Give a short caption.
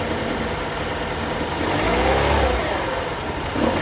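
2006 Chevy Cobalt's 2.2-litre Ecotec four-cylinder engine started.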